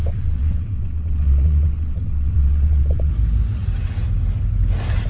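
Steady low rumble of engine and road noise inside the cabin of a 1977 Chevrolet Caprice as it is driven, with a short knock right at the start.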